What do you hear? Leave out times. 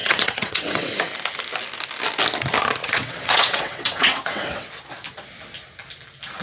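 Small plastic toy packaging being handled and opened by hand.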